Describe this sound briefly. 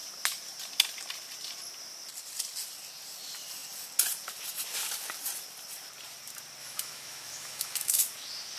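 Forest ambience with a steady high-pitched insect drone, broken by scattered clicks and knocks from handling the bamboo sticks and a few faint bird chirps. The background changes abruptly several times.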